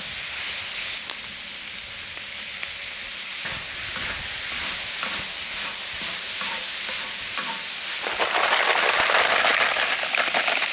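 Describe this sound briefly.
Food stir-frying in a hot pan, a steady sizzle while it is stirred.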